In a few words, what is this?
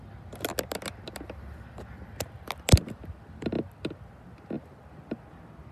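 clicks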